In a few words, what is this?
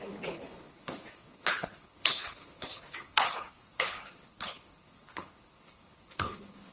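footsteps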